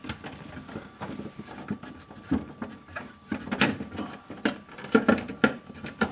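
Irregular knocks, taps and light rattles of a refrigerator freezer's back cover panel being worked into place by hand, with a few louder knocks in the second half.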